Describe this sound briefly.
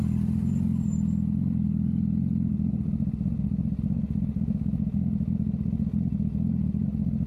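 BMW S1000RR inline-four engine running at a steady cruise, heard close up through an Insta360 camera's built-in microphone, with wind hiss.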